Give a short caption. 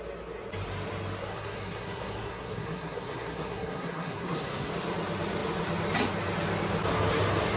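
Tyre-shop machinery running with a steady motor hum while a tyre is worked onto a wheel on a tyre changer. The hum grows slowly louder, and a few sharp metal clicks come through it.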